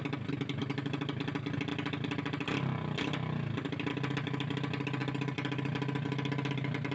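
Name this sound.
motorcycle exhaust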